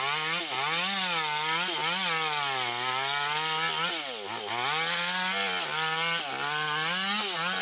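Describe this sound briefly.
Chainsaw ripping lengthwise through a log of pink bayur wood. The engine runs loud and steady under load.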